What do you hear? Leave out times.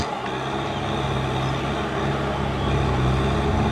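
Kubota M6040SU tractor's four-cylinder diesel engine running steadily as its front blade pushes mud through a flooded rice field, growing louder as it comes closer.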